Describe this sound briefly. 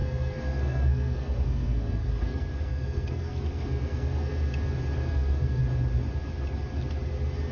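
Jackson 6700 track tamper's engine running steadily, a low drone heard from the operator's cab, with a steady higher whine over it and a few faint ticks.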